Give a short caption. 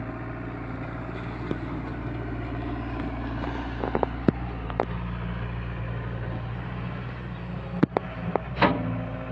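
SDLG crawler excavator's diesel engine running steadily while the machine digs in wet mud, with scattered sharp knocks from the bucket and arm.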